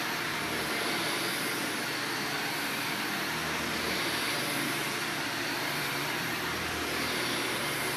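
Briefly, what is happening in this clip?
Upright vacuum cleaner running steadily while it is pushed back and forth over carpet.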